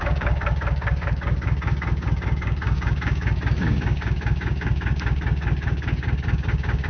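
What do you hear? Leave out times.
An engine idling steadily close by, with an even, rapid pulse and a deep rumble.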